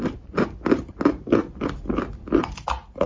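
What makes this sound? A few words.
chewing chalk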